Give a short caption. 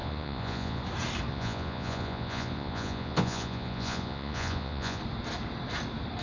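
Hands working on the cooling-fan mounting bolts in a car's engine bay: rubbing and handling sounds.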